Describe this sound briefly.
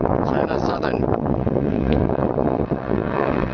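Jet engines of a twin-engine narrow-body airliner climbing out after takeoff and passing overhead.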